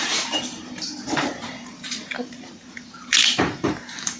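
Handling of a pink plastic-wrapped package: soft rustling, then a sharp crackle of plastic about three and a half seconds in.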